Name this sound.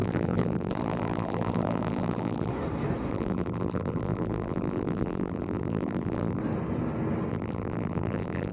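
bus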